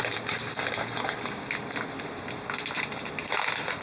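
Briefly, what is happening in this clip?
Upper Deck Artifacts hockey card pack being handled and opened.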